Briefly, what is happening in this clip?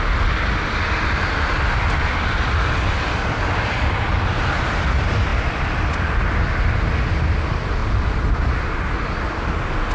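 Boeing 777-200ER jet airliner on landing approach with gear down: a steady rumble and hiss of its engines that swells and eases slightly as it nears.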